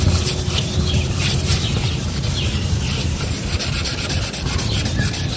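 A cloth pad is rubbed hard back and forth by hand over an oxidized plastic headlight lens, polishing the oxidation off in repeated scrubbing strokes.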